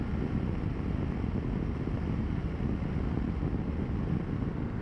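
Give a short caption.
Wind rushing over the microphone while riding a BMW R1200GS at a steady speed, with the boxer twin engine's faint, nearly steady note underneath.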